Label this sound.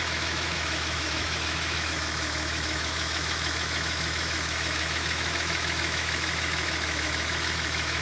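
car engine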